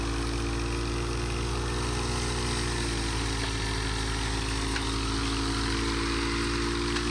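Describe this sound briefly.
Tractor-driven grain thresher running steadily: the tractor's engine hum under a broad rushing noise of the drum and fan blowing out chaff.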